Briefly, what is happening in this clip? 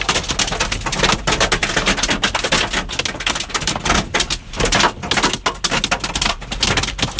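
Hailstones pelting a car's roof and windscreen, heard from inside the car: a dense, uneven clatter of hits over a low rumble.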